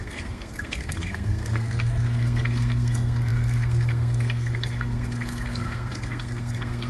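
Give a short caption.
Kitchen faucet running into a stainless steel sink.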